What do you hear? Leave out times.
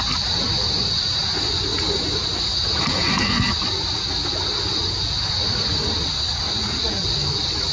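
Insects droning steadily in one high pitch.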